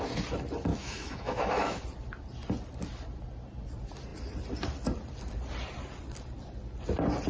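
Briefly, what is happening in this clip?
Gloved hands handling a small plastic water pump and its cable on a tabletop: irregular rubbing and sliding noises in a few bursts, with scattered light clicks and taps.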